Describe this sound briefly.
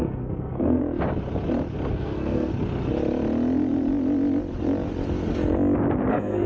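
An engine running and revving, its pitch rising and falling over and over.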